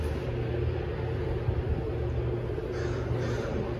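A steady low rumble and hum, with a brief soft rustle about three seconds in.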